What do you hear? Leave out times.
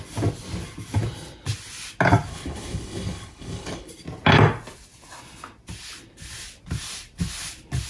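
Rolling pin working lahmacun dough on a wooden board: irregular rubbing and scraping, with four sharp knocks.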